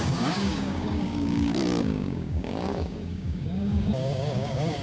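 Motocross bikes revving hard as they race past on a dirt track, the engine pitch rising and falling with the throttle. Two bikes pass close by about two and three seconds in.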